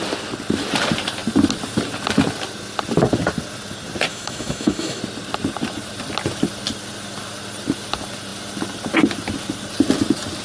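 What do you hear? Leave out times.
Kittens chasing and wrestling on a rug: irregular light thumps and scuffles of their paws.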